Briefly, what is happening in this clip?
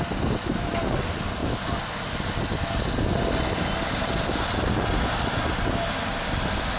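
Case IH Magnum 310 tractor running under load as it pulls a JF Stoll trailed forage harvester chopping grass.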